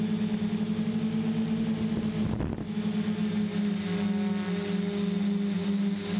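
Scorpion Y6 multicopter's motors and propellers humming steadily as it hovers, heard from the GoPro mounted on the craft. A short rush of noise comes about two and a half seconds in.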